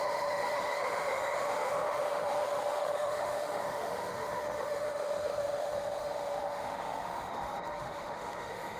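Model train locomotives running on the layout: a steady electric-motor whine with the rattle of wheels on the rails. It grows quieter about halfway through as the passing F7 locomotives give way to their boxcars.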